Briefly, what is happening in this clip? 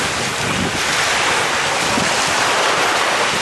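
Small waves washing onto a sandy shore, mixed with wind buffeting the microphone.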